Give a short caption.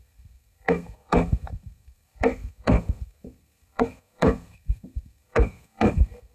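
Chisel being struck to chop and clean up the corner of a white pine tenon.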